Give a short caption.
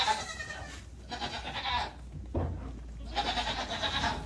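Goat kids bleating over and over, a dozen or so high, wavering calls from several kids, some overlapping.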